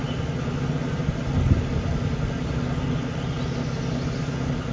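An engine idling with a steady low hum, with one brief low thump under two seconds in.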